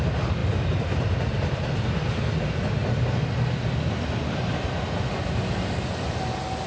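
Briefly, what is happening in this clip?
Double-stack intermodal container train rolling past at speed: a steady rolling noise of its well cars' wheels on the rails.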